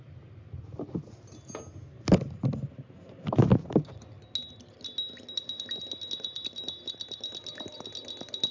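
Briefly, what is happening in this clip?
Metal fork beating an egg in a ceramic mug.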